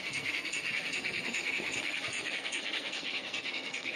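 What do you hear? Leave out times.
DCC sound decoder (ESU LokSound 5) in a model GWR 16XX pannier tank locomotive, playing steam exhaust chuffs in an even rhythm through the model's small built-in speaker as it runs.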